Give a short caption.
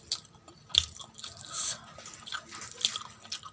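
Close-miked eating by hand: wet chewing and mouth sounds, fingers squelching rice into curry gravy, and crisp fried crackers crunching, as a stream of short clicks and snaps.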